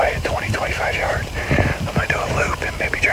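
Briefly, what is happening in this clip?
A man whispering steadily in a low voice, too quietly for the words to come through.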